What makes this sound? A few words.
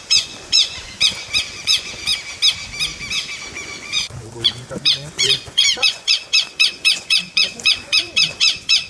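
bird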